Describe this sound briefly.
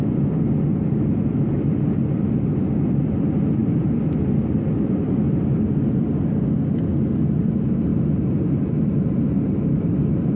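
Steady cabin roar of an Airbus A321-200 in flight shortly after take-off, heard from a window seat: engine and airflow noise, strongest low down and unchanging, with a faint steady high whine.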